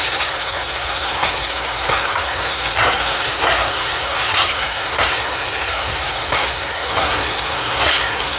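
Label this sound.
train coaches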